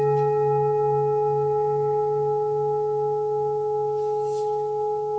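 Large singing bowl, the so-called heart bowl used for sound massage, struck once with a mallet right at the start and ringing on with a bell-like tone: several steady overtones above a slowly pulsing low hum. It rings long and clean, the sign of a very pure bowl whose overtones all vibrate together harmonically.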